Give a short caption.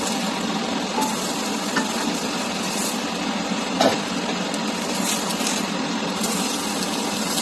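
Chicken breasts sizzling in a ridged grill pan, a steady hiss broken by a few sharp clicks of tongs against the pan.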